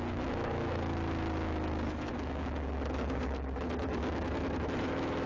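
Aprilia Tuono V4 motorcycle's V4 engine running while being ridden at road speed, heard from the rider's helmet over heavy wind rush on the microphone. The engine note dips briefly about two seconds in, then picks up again.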